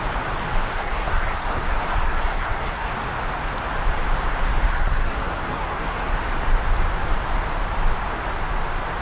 Light snowfall adds to the pile already on the ground. Snowflakes and birds, followed by moving supplies between two vehicles and shovelling a path. Stereo mic (Audio-Technica, AT-822), recorded via Sony MD (MZ-NF810, pre-amp) and Tascam DR-60DmkII.